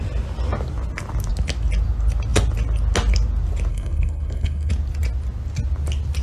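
A cat biting and chewing a dangling cooked noodle: scattered soft clicks and smacks of its mouth, with two louder ones about two and three seconds in.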